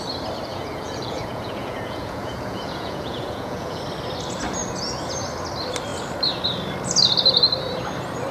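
Birds singing over a steady hiss, with one bird's loud rapid call near the end. A faint low drone from the approaching Class 171 diesel multiple unit comes in during the last couple of seconds.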